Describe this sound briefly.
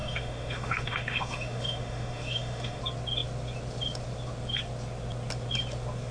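Many short, high chirps of small birds, scattered irregularly, with a few soft clicks, over a steady low electrical hum.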